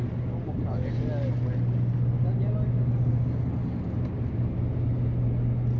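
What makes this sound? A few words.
boat engine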